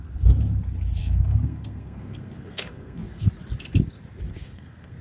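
Low rumble of a vehicle driving slowly, swelling for about a second near the start, with scattered light clicks.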